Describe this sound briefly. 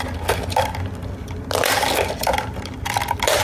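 Hard plastic toys knocked together and against a wooden floor: irregular sharp clicks and knocks, some in quick clusters.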